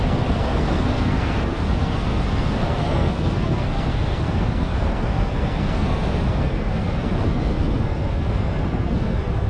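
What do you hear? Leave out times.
Steady road and wind noise of a car on the move.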